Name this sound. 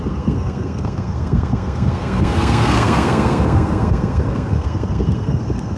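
traffic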